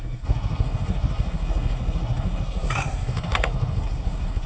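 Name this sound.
car engine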